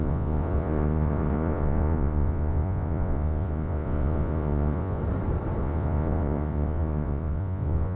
Unnamed Road, Gdańsk, Poland - Mewia Łacha 1
6 August 2017